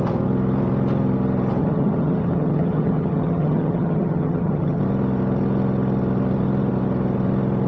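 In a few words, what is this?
gas engine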